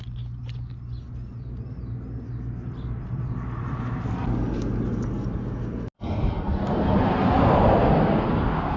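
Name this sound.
dog drinking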